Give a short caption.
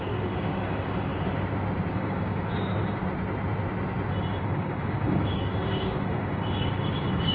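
Steady rushing background noise.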